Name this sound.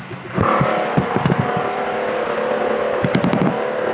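bar clamp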